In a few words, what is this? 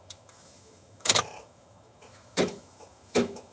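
clicks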